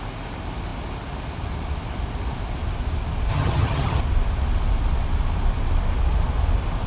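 Distant low rumble of a SpaceX Falcon 9 rocket's engines climbing after launch, swelling in loudness over the first half and then holding steady.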